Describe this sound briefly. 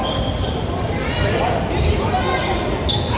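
Indoor basketball game: a basketball bouncing on the hardwood court and sneakers squeaking sharply several times, over indistinct voices of players and spectators echoing in a large gym.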